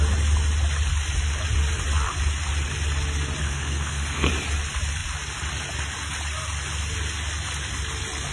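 Steady outdoor background noise: a constant low hum under an even hiss, with one brief faint sound about four seconds in.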